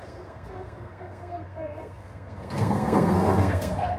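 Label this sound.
elevator door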